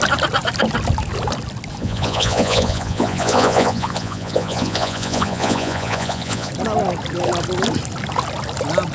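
Seawater swishing and sloshing around the legs of people wading waist-deep through shallow, calm sea.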